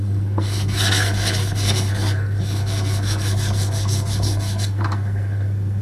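Chef knife edge being ground back and forth on a wet, coarse 800-grit JNS waterstone while setting the initial bevel: a rapid, rhythmic rasping scrape that stops about four and a half seconds in as the knife is lifted off the stone.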